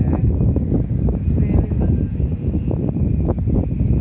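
Wind buffeting the phone's microphone, a loud, gusty rumble.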